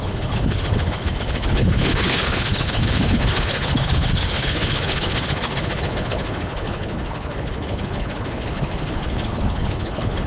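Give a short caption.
Dragon-shaped model ornithopter in flight: its small brushless electric motor and gear drive whir while the film wings flap rapidly.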